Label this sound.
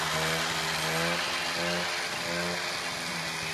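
moped engine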